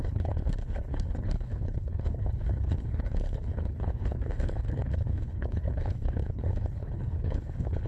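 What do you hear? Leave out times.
Steady low rumble of wind buffeting the microphone of a camera riding along on a bicycle.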